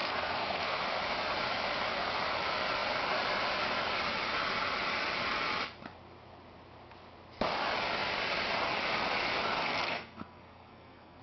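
Open-flame torch hissing steadily while it heat-shrinks window tint film on a car's back window. The hiss cuts off about five and a half seconds in, comes back about two seconds later, and stops again shortly before the end.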